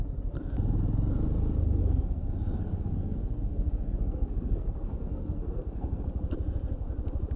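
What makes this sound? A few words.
motorcycle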